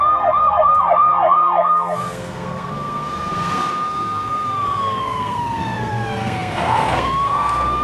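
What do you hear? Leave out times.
Emergency sirens.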